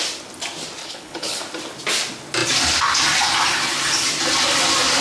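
A pot of fish soup coming to a boil: after a quieter start with a ladle stirring, a steady bubbling rush of boiling broth sets in about halfway through and holds.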